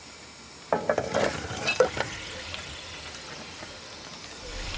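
Lumps of kiln-burnt limestone dropped into water, a short clatter and splash with sharp clicks about a second in, then a faint steady hiss. This is the slaking test of whether the stone has burnt through to quicklime.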